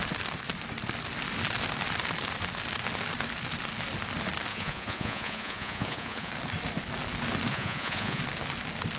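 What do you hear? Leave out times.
LHB passenger coaches rolling past on the track: a steady rushing noise full of fine clicks from the wheels on the rails, mixed with rain.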